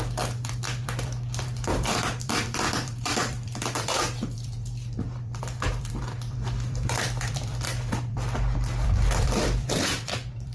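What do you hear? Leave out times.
Green plastic wrapping crinkling and brown packing tape tearing as a parcel is cut open with scissors, in irregular bursts over a steady low hum.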